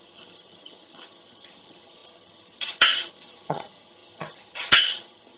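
Eating sounds: after a quiet start, a few short, sharp crunching and smacking noises of chewing, the loudest about two and a half and four and a half seconds in.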